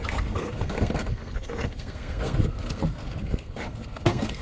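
Steady low rumble aboard a small fishing boat at sea, with a few light knocks.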